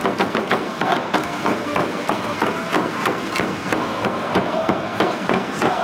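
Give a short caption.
Baseball stadium crowd cheering in rhythm.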